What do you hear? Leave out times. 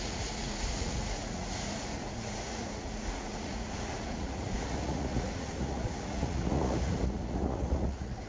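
Heavy wind buffeting an action camera's microphone on a fast-moving tour boat, mixed with the rush of water along the hull and a steady low hum underneath.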